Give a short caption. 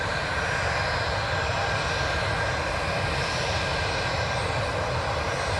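The CFM56-7B jet engines of a Boeing 737-800 running at low thrust as the airliner taxis onto the runway: a steady whine and rush that slowly grows louder.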